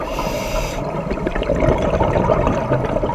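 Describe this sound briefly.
Scuba regulator breathing heard underwater.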